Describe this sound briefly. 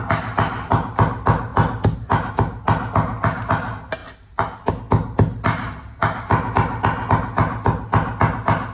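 Cleaver mincing raw meat on a wooden cutting board.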